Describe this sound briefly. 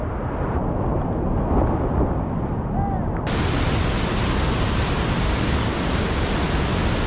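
Whitewater rushing over a waterfall, a dense, steady roar of water with heavy low rumble and splash on the microphone of a kayak-mounted camera.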